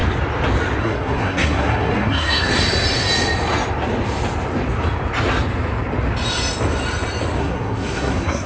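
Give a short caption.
Norfolk Southern manifest freight train's tank cars and covered hoppers rolling past, a steady rumble with repeated wheel squeals and clanks.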